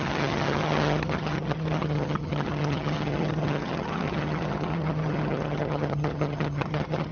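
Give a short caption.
F450 quadcopter's four D2830 1000kv brushless motors spinning 9x4.7 Gemfan props, heard from on board: a steady rush of wind and prop noise with a low drone that steps up and down in pitch as the throttle changes. Wind buffets the microphone.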